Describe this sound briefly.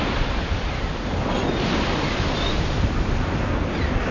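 Ocean surf breaking and washing up a sandy beach.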